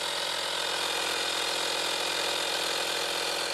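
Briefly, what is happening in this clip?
Vorolly portable tyre inflator's electric air compressor switching on suddenly and running steadily, inflating a car tyre through the hose on the valve.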